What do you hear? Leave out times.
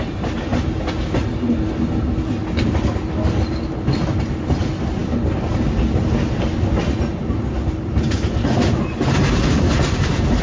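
Passenger train running on its track, heard from the coach doorway.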